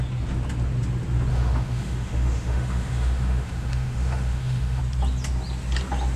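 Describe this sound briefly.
Steady low hum and rumble of a cable car gondola travelling along its cable, heard from inside the cabin.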